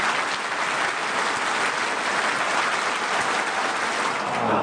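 A large audience clapping hard and continuously, a dense wash of many hands at once. The clapping is the input to a clap-controlled game, where louder applause makes the bird fly higher.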